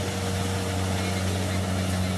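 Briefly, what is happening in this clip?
Kubota DC70 rice combine harvester's diesel engine running steadily under load as the machine cuts and threshes standing rice, a deep even drone with the hiss of the working machinery over it.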